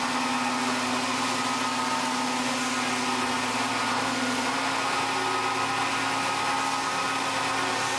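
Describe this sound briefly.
A 1993 Niigata HN100B horizontal machining center running, a steady mechanical hum and whine from its motors and pumps.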